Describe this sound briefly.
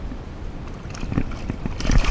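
Water sloshing and wet weeds rustling as a large channel catfish is hauled by hand out of the weedy shallows of a pond.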